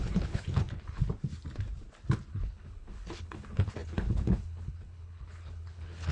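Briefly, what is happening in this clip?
Four-week-old Irish Setter puppies in a whelping pen.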